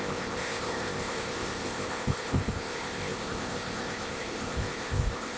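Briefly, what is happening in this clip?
Joape EcoJet misting fan running with a steady whir and a steady hum.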